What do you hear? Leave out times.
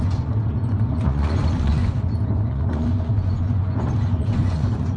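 Route bus interior while driving: a steady low engine drone, with frequent small rattles and creaks from the cabin fittings.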